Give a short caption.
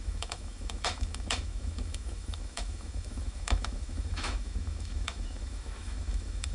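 Firewood logs burning in a Russian stove, crackling with irregular sharp pops.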